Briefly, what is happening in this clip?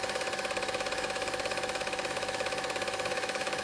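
A cine film projector running: a steady mechanical whirr and clatter with a constant hum that does not change.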